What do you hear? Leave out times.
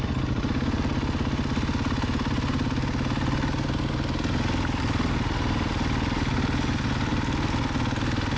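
KTM 690 Enduro R's single-cylinder four-stroke engine running steadily while riding.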